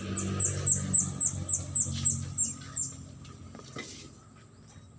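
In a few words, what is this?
bird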